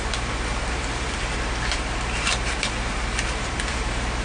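Origami paper crackling faintly as fingers fold and press its layers together: a few scattered soft clicks and crinkles over a steady low hum.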